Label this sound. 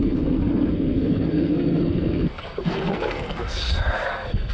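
kayak drive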